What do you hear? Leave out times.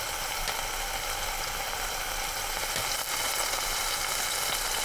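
A thick hamburger patty frying and sizzling under the lid of a stainless steel frying pan on a wood stove.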